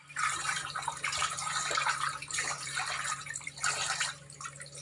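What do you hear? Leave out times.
Cut fish pieces being rinsed by hand in a basin of water, with scattered splashes and knocks over a low steady hum.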